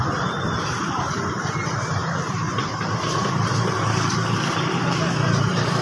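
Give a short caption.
Street noise dominated by a steady low engine hum from motor traffic.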